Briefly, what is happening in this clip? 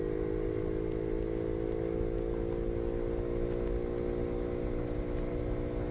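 Jawa Betka 50 moped engine running under way, heard from the rider's seat.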